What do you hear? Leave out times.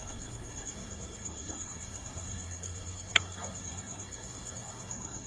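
Insects trilling: a steady, high-pitched chirring that runs without a break.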